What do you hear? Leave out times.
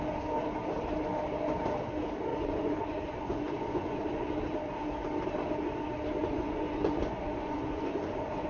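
Ueda Kotsu round-window electric railcar MoHa 5253 running along the line, heard from a seat inside with the microphone turned to the outside. Its motors and gears give a steady hum.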